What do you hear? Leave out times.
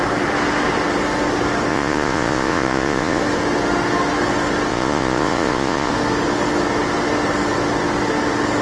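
Hermle B300 CNC machining centre milling a metal block under flood coolant. The spindle and end mill give a steady cutting noise with a constant pitched hum over an even hiss, unchanged throughout.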